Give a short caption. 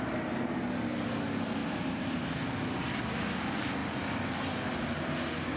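Several V8 dirt-track stock cars racing around the oval together, their engines running loud and rising and falling in pitch as they go through the turns.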